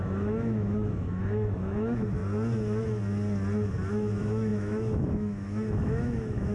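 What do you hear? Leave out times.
Snowmobile engine running under way through deep snow.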